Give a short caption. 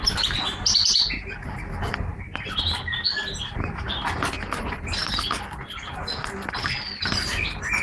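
European goldfinches chirping.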